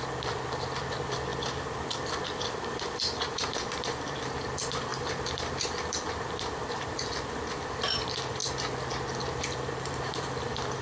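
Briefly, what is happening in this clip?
Close-miked eating sounds: chopsticks clicking against a platter of green papaya salad and chewing, heard as many irregular sharp clicks and crunches over a steady low hum.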